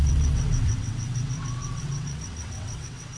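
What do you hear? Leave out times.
A cricket chirping steadily in quick, even high pulses.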